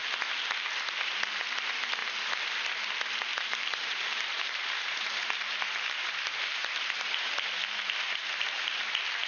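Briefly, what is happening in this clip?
Audience applauding steadily after a concert band finishes, with a few cheers and whistles.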